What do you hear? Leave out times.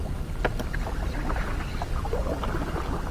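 Kayak paddle strokes in calm water: the blades dipping and pulling through.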